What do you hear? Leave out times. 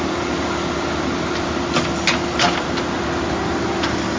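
JCB 3DX backhoe loader's diesel engine running at working revs while the backhoe bucket digs and scrapes soil, with many sharp knocks and clatters of bucket and stones.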